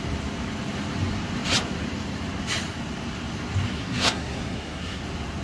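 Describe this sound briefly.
Concrete pump running steadily.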